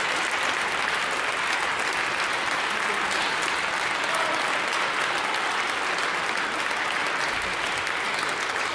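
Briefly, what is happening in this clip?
Concert hall audience applauding steadily, a dense even patter of many hands clapping.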